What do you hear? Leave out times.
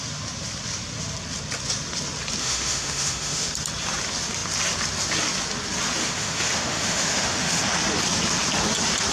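Dry fallen leaves crackling and crunching underfoot as someone walks over forest leaf litter.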